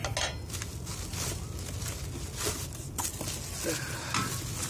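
Plastic wrap and cardboard packing rustling as a stainless steel pot is unpacked by hand, with scattered short rustles and a sharp click about four seconds in, over a steady low hum.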